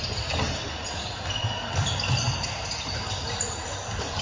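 A basketball being bounced on a court during a game, with short high-pitched sneaker squeaks and voices in the background.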